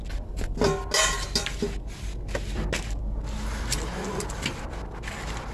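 Handling noise of a hand-held phone moving through the vine foliage: scattered sharp clicks and light rustling, with a short pitched sound and the loudest click about a second in.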